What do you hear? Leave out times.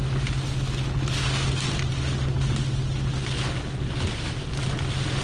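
Heavy downpour drumming on a car's roof and windshield, heard from inside the cabin.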